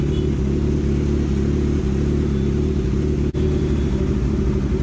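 Kawasaki Z900's inline-four engine idling steadily at a standstill, with surrounding road traffic.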